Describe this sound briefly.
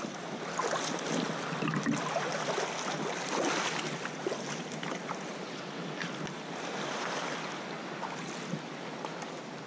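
Sea water lapping around a paddled sea kayak, with splashes from the paddle strokes and small waves washing over shoreline rocks.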